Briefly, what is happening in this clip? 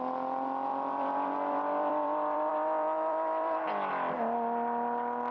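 Porsche 992 GT3's naturally aspirated flat-six, breathing through a valved stainless sport exhaust with 200-cell headers with the valves open, accelerating hard as the car drives by. The engine pitch climbs in long pulls, each cut off by an upshift.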